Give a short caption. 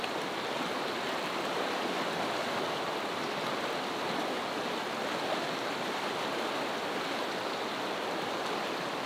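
Fast mountain river rushing over rapids: a steady, unbroken rush of water.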